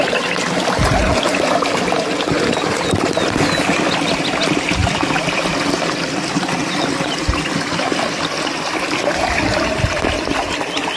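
Spring water pouring from a fountain spout into a concrete trough and spilling on through a chain of troughs: a steady splashing trickle, with a few faint bird chirps.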